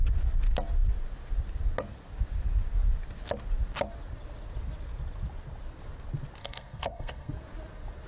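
Cleaver chopping cauliflower on a wooden stump chopping block: about six or seven sharp, irregularly spaced knocks of the blade striking the wood, most of them in the first half.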